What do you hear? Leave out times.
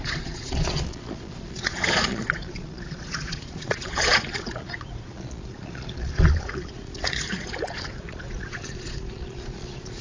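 Small boat being paddled through flooded brush.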